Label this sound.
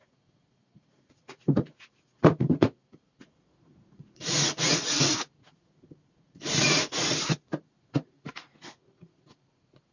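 power drill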